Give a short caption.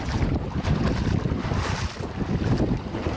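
Feet wading and splashing through shallow seawater, with gusts of wind buffeting the microphone.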